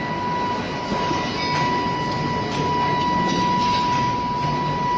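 Steady industrial din of a steel foundry floor during a pour of molten steel, with a constant high-pitched whine running through it and a few faint clanks.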